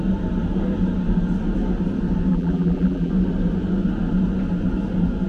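Steady hum inside an electric train car standing with its onboard systems running, with a constant low tone over an even rumble, like the car's ventilation and power equipment.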